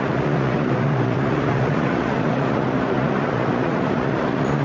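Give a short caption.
Steady whirring drone of a walk-in dairy cooler's evaporator fans, with a low hum underneath.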